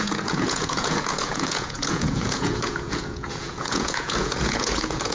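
Crunchy potato-stick snacks (Calbee Jaga Pokkuru) being chewed close to the microphone: a dense run of crisp crunches.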